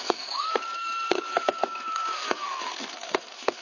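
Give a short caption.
Fireworks going off in rapid succession: dense crackling and popping bangs throughout.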